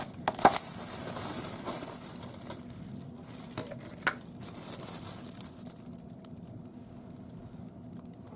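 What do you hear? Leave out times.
Crinkling and rustling with several sharp clicks.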